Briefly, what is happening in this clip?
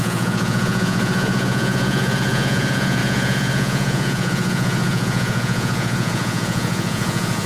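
Yamaha VMAX1200's V4 engine running steadily at low speed as the motorcycle rolls slowly along.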